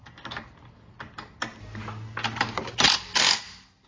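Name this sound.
impact wrench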